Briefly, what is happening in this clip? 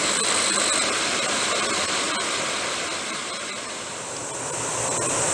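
Steady rush of flowing stream water.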